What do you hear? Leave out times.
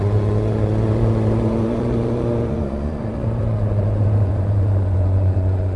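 Triumph Trident 660's inline three-cylinder engine and exhaust, heard from the bike while riding. It cruises steadily with small throttle changes.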